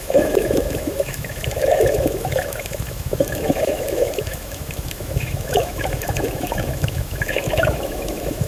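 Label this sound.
underwater water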